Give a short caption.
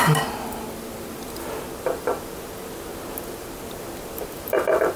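Metal serving spoon clinking and scraping against a glass mixing bowl and plates as salad is scooped and served. Sharp clinks come at irregular intervals.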